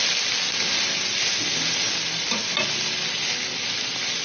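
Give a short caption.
Sliced okra and green chillies sizzling in oil in a stainless steel pan while being stirred to mix in ground spices.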